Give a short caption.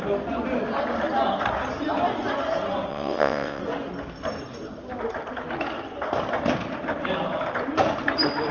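Table tennis balls clicking irregularly off paddles and tables, from several rallies at once, over a background of many people's voices.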